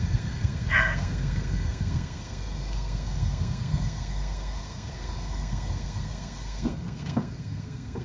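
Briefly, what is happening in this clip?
Steady low rumble of a horror film's sound track.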